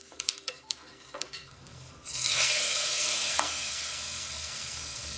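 Light clicking from the small tempering pan. About two seconds in, a sudden loud sizzle starts as the hot-oil tempering of mustard seeds, dried red chillies, curry leaves and asafoetida is poured into the sambar. The hiss then slowly dies down.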